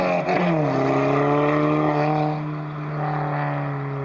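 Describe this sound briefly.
2012 Volkswagen GTI (MK6) turbocharged 2.0-litre four-cylinder with a catless 3-inch downpipe and 2.5-inch AWE cat-back exhaust, accelerating away.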